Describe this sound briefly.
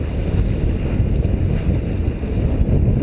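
Wind rumbling on the microphone with water rushing along the hull of a Paceship PY 26 sailboat under sail, a steady low noise.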